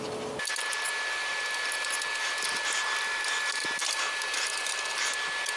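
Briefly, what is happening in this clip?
Scattered light clicks and taps as the Protel UPMS 1200 modem's circuit board is handled and seated into its metal case.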